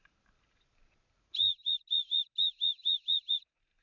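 Dog-training whistle blown in a quick run of about a dozen short pips, each rising and falling slightly in pitch, starting about one and a half seconds in.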